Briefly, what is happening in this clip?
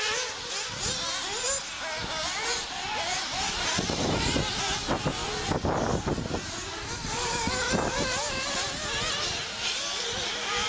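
Several radio-controlled off-road buggies racing, their small motors revving up and easing off over and over, so that several overlapping high pitches keep rising and falling.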